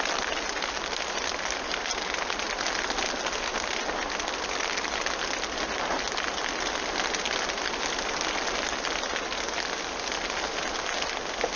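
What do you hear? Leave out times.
Steady rain falling on and around a bivvy shelter, an even hiss full of the small ticks of individual drops.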